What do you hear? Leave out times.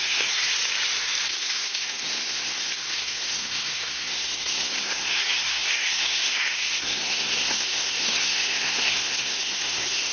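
Rohu fish steaks sizzling steadily as they fry in hot oil in a metal kadai.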